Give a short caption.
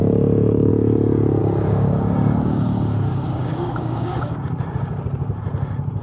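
Gas dirt bike engines.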